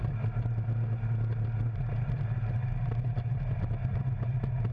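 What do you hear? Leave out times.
Arctic Cat Wildcat Sport side-by-side's engine running steadily as it drives along a dirt trail, heard from inside the cab, its pitch rising and dipping slightly.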